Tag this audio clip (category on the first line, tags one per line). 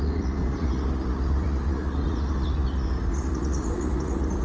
Soundscapes > Nature
alice-holt-forest
natural-soundscape
nature
phenological-recording